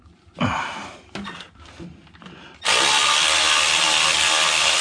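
Cordless power ratchet motor running steadily for about four seconds, starting about three seconds in, as it backs out a bolt.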